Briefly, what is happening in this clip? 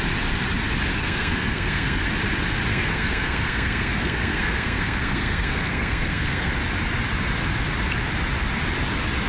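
Water pouring from a dam spillway into a whitewater river: a loud, steady rush with a deep rumble underneath.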